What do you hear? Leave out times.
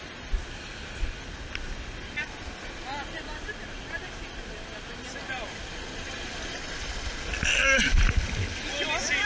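Steady rush of water running down the lanes of a fibreglass water slide.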